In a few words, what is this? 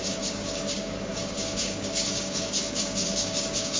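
paintbrush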